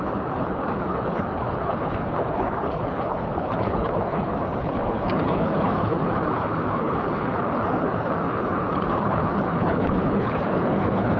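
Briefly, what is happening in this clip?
Steady rush of a mountain stream's flowing water, slowly growing a little louder.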